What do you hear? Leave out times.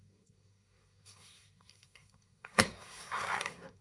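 A hinged pen presentation box being handled and shut.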